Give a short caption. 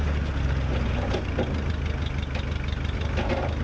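1959 Chevy Viking tow truck's engine running steadily while the wrecker's winch drags a steel shipping container along the ground.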